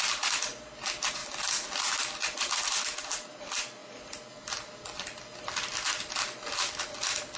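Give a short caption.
A 3x3 Rubik's cube with Cubesmith tiles being turned fast in a speedsolve.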